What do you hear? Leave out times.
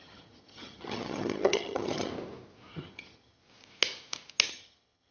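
Household objects being handled and moved about while tidying: rubbing and rustling.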